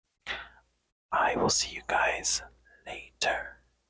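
A man whispering close to the microphone: a few short whispered phrases with sharp s-sounds, then quiet near the end.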